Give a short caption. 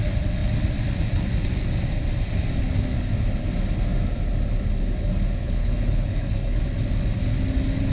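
A vehicle travelling on the road: a steady rush of wind and road noise with an engine's note that slowly rises and falls underneath.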